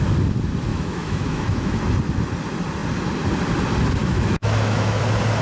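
Steady rush of a waterfall, with wind gusting on the microphone. A little under four and a half seconds in, the sound cuts off abruptly and resumes as a steadier, more even hiss with a low hum under it.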